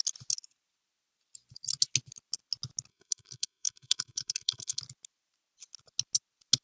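Typing on a computer keyboard: quick runs of keystrokes, pausing briefly about half a second in and again near the end.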